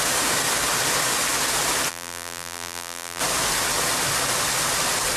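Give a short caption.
Fountain water jets splashing down into a shallow basin.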